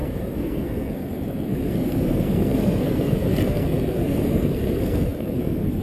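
Wind rushing over the camera's microphone during a parachute descent under an open canopy: a steady, low rush of air.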